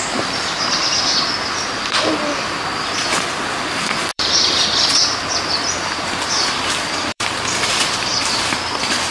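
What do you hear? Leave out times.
Outdoor woodland ambience: a steady high chirring with bird-like chirps over it, and scattered footsteps crunching on dry leaf litter.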